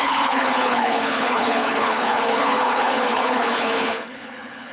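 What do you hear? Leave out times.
A pack of IAME X30 two-stroke racing kart engines buzzing at speed, several engine notes gliding up and down in pitch as the karts race past.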